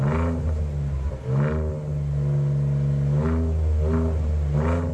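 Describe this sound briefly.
Next-Gen Ford Ranger Raptor engine running through its upgraded exhaust.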